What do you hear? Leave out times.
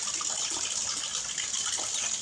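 Steady running water splashing into an ornamental fish pond.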